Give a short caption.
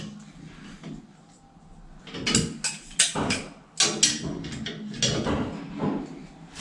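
Irregular metallic clinks and rattles of a stainless bolt, Nordlock washer and nut being handled and tightened on a bolted joint in a grounding flat bar.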